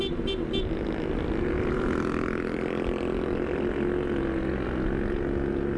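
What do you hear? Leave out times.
Kawasaki ZX-10R's inline-four engine running steadily at low revs at a slow riding pace, heard from on the bike.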